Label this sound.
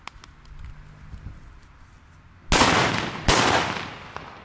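firecracker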